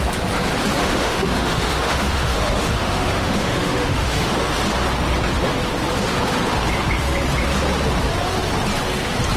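Steady beach ambience: a continuous hiss of wind and small waves on the shore, with no distinct events.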